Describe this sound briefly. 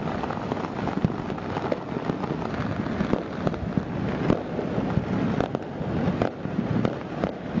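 Many fireworks going off at once all over a city: a dense, continuous crackle of overlapping pops and bangs with no pause.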